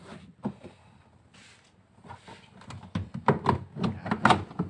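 Plastic rear side trim panel of a Suzuki Alto 800 being worked loose and handled: a single click, then a quick run of sharp plastic knocks and clicks starting about three seconds in.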